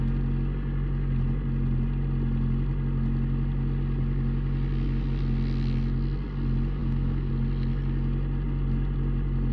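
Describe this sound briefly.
Motorcycle engine idling steadily, heard close up from a camera mounted on the bike.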